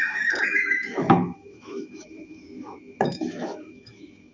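Wooden spatula stirring a thick beetroot-and-curd mixture in a nonstick pan: soft wet scraping with a few sharp knocks of the spatula against the pan.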